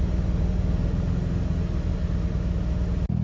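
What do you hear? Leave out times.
Jeep Wrangler's engine running steadily as it crawls along an off-road trail, with a few faint squeaks and clicks.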